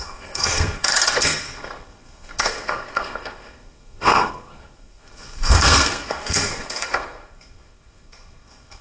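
A string of irregular clunks and rustles from handling the 1997 Suzuki DR350 dirt bike while getting ready to start it, the strongest about halfway through with a deeper thump; the engine is not running.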